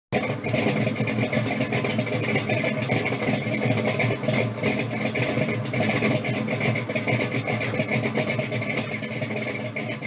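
A car engine running loudly and steadily with a rapid, rough pulse. It starts abruptly and dies away near the end.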